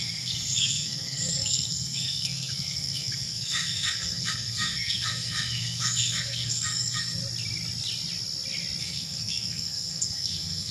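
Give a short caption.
Outdoor ambience of songbirds chirping in short, scattered calls, over a steady high-pitched insect drone and a low background hum.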